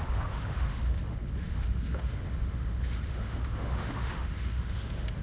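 Small waves lapping and trickling against the shore rocks, with scattered light splashes and a steady low rumble underneath.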